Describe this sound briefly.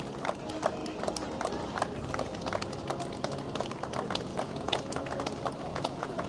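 Many boots of a marching column tramping on a wet road, a dense, steady stream of footfalls, with spectators talking in the background.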